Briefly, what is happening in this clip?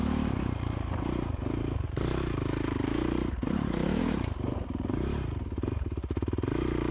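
Dirt bike engine heard from the rider's helmet, its note rising and falling as the throttle is worked while climbing a steep dirt trail.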